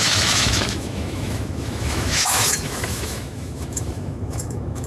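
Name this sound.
wood shavings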